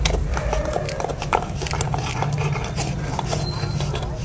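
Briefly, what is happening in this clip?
Labrador retriever gnawing on a large camel bone: irregular sharp clicks and scrapes of teeth on hard bone, over a steady low rumble.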